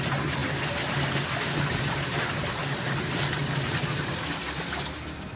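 Steady low mechanical hum with a rushing noise over it.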